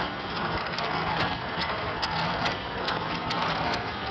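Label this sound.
water pump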